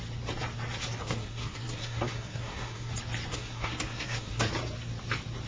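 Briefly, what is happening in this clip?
Claws of a raccoon and a small dog clicking and scrabbling on the wooden slats of a porch swing as they play-fight. The sound is a run of light, irregular ticks and scratches.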